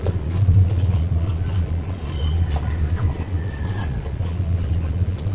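A person chewing food, with scattered small wet clicks and smacks over a steady low hum.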